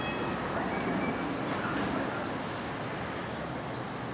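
Tram standing at a stop with its doors open, a steady running noise. Two short high-pitched tones sound near the start.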